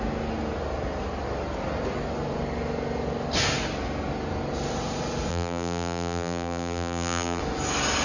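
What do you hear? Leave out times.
New York City subway train running, with its motors humming in tones that shift in pitch now and then and a rush of air hiss.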